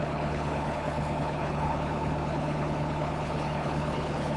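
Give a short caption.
Tubewell pump running with a steady low hum, water pouring from its outlet pipe into the concrete tank.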